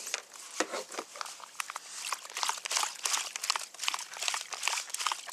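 Rustling and crinkling handling noise: dense, irregular crackles that grow busier about two seconds in.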